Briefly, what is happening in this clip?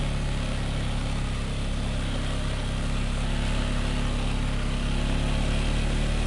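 ATV engine running steadily and loud while riding, with even low engine tones and rushing noise over them.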